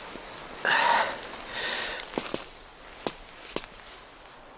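A man's sharp breath about a second in, then a few short, sharp clicks as he stirs and sits up in a camping hammock.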